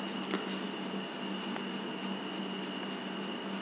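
A faint, steady high-pitched trill, typical of a cricket, over a low steady hum.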